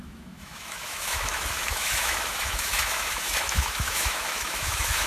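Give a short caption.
Low wind buffeting on the microphone.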